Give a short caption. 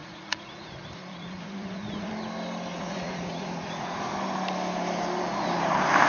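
Rally car engine running under power as the car approaches, growing steadily louder.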